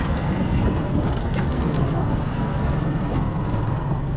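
Boat engine running steadily, a low, even rumble with wind noise over it.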